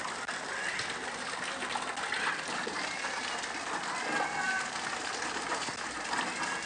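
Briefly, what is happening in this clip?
Steady rush of floodwater flowing through a street in the rain, with occasional splashes.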